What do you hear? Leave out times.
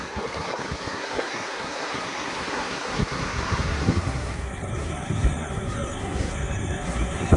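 Fast-flowing floodwater rushing, with wind buffeting the phone's microphone.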